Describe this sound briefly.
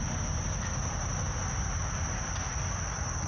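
A steady, unbroken high-pitched insect chorus from the surrounding grass and trees, over a low steady rumble.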